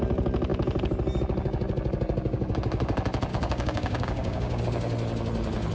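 UH-1 Huey helicopter flying low past, its two-bladed main rotor giving a loud, rapid, regular blade slap. About three and a half seconds in, the slap gives way to a steadier rotor and turbine drone.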